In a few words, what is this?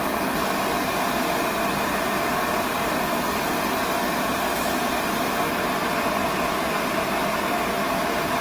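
gas torch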